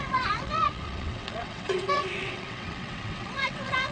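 A single steady horn toot, under a second long, sounds about two seconds in, with high-pitched children's voices before and after it.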